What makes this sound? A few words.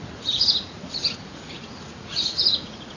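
bird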